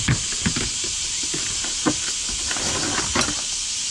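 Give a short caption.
Steady high chirring of insects with a fast, even pulsing.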